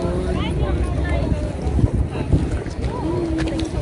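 Wind buffeting the microphone in a steady low rumble, with people's voices talking in the background and a single thump about two seconds in.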